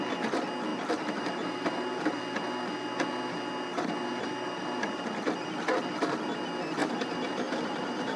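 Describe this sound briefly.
FDM 3D printer's stepper motors whining and whirring steadily, with small ticks from quick changes of direction, as the hot end traces the first layer of a gear bearing at reduced speed.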